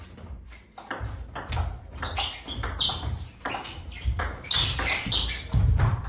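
Table tennis rally: the ball clicks in quick succession off the bats and the table. Low thuds run underneath as the players move about.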